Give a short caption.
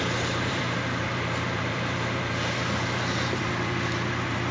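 Small electric fan running with a steady motor hum.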